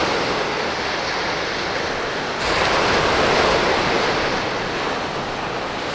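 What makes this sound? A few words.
ocean waves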